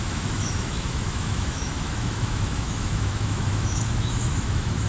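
Steady outdoor background noise with a low rumble, and a few brief, faint high chirps from small birds.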